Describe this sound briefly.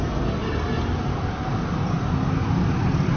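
Emergency vehicle sirens sounding at a fire: a fast, steady warbling tone throughout.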